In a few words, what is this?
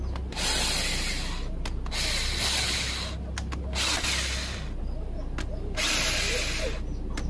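power drill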